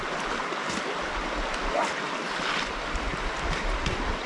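Steady rush of a flowing river.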